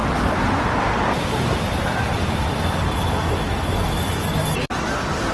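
Steady city street traffic noise, the hum of passing vehicles, broken by a sudden brief dropout about four and a half seconds in where the recording cuts.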